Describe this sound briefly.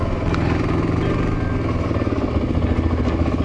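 Dual-sport motorcycle engine running at low speed, heard from the rider's seat.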